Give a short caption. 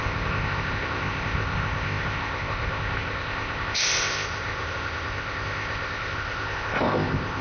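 Heavy recovery trucks' diesel engines running steadily while a tanker body is winched upright.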